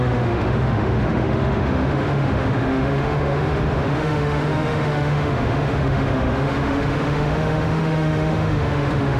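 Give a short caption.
Flexify drone's electric motors and propellers whining steadily, heard from the drone's onboard camera.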